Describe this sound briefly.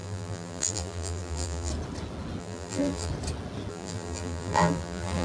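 Scissors snipping through fabric, trimming off excess seam allowance: scattered quiet clicks with a few louder, sharper snips.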